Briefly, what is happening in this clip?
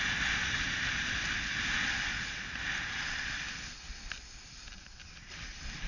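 Snowboard sliding and carving through snow, a steady rushing hiss mixed with wind buffeting the head-mounted camera's microphone.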